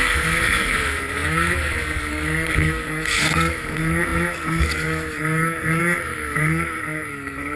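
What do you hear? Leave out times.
Snowmobile engine running hard through deep snow, its revs rising and falling.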